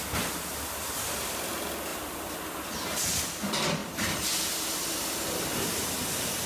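Steady hissing noise of packaging machinery running in a workshop. A few short sharp bursts come just after the start, and a cluster of louder bursts comes about halfway through.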